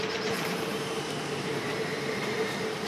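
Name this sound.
pneumatic punch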